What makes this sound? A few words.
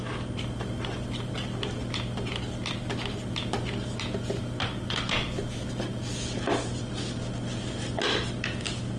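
glue gun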